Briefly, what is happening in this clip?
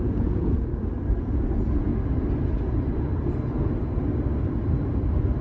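Interior running noise of a Stadler Variobahn tram on the move: a steady rumble from the wheels on the rails and the running gear.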